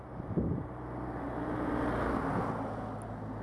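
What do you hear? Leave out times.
A vehicle engine hums steadily.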